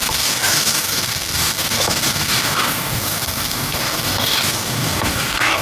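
Chicken and vegetables sizzling in a frying pan while being stirred, with a spoon or spatula scraping and knocking against the pan about seven times. The loudest knock comes near the end.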